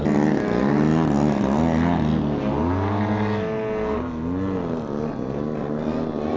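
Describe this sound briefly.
Model airplane engine in flight, its pitch rising and falling as it passes and turns.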